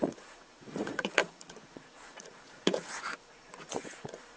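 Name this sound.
LEGO robot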